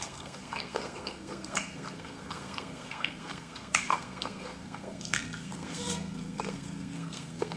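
Close-miked eating of crispy fried chicken skin coated in chili sambal: sharp crunchy bites and wet chewing and lip smacking, with the loudest crunches about three and a half seconds in.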